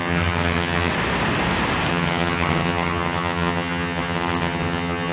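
Wind buffeting a phone's microphone in an uneven low rumble, over a steady wash of street traffic noise.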